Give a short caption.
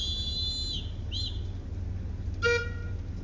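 Narrow-gauge steam locomotive whistle.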